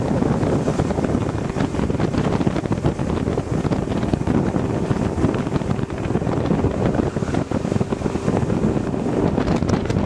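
Wind buffeting the microphone on a bass boat running under power, with the outboard motor running steadily underneath.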